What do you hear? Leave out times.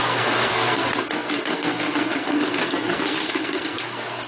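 Honey extracting machinery running steadily with a low hum.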